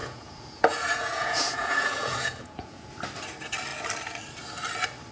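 Flat of a chef's knife scraping chopped leek across a wooden chopping board into a pan: a sharp knock about half a second in, then scraping for about a second and a half, with fainter scrapes later.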